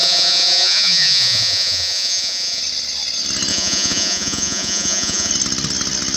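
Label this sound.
chainsaw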